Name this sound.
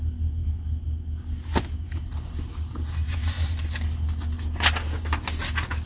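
paper pages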